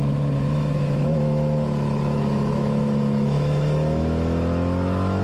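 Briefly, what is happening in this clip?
Racing sidecar outfit's engine heard from onboard at full race pace, the note climbing through the revs and breaking sharply at each gear change, dropping back under braking before pulling up again.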